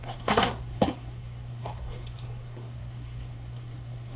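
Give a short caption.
Scattered clicks and clinks of stainless steel nuts, washers and threaded rods being handled and fitted together on a wooden workbench, a few knocks louder than the rest. A steady low hum runs underneath.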